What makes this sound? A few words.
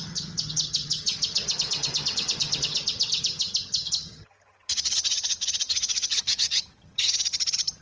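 songbird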